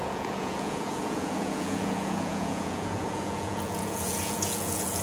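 Tap water running from a washbasin faucet into a ceramic sink, starting about three and a half seconds in and stopping shortly before the end, over a steady low hum.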